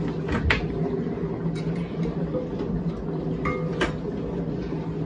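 A few light clicks and knocks from a plastic hand-cream tube being handled and squeezed over a glass mixing bowl, with a brief squeak about three seconds in, over a steady low hum.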